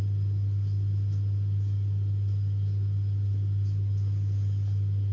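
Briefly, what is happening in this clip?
A steady low hum throughout, with a few faint soft clicks and taps of potato slices being dipped into batter in a glass bowl.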